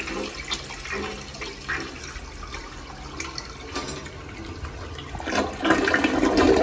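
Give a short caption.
American Standard Cadet tank toilet (1994–1997) flushing.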